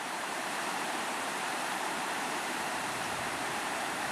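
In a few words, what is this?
river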